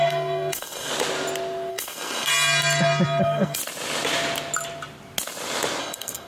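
An FNP-45 Tactical .45 ACP pistol with a SilencerCo Osprey suppressor, fired five times, about one shot every one and a half seconds. After the first and third shots a long metallic ring holds for over a second, as a struck steel target rings.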